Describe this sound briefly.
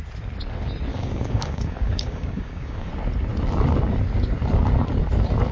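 Wind buffeting the microphone.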